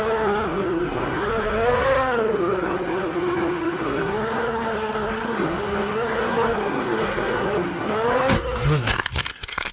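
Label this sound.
quadcopter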